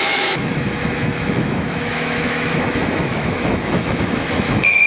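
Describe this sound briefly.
Military jet aircraft engine noise, cut together from several pieces of footage.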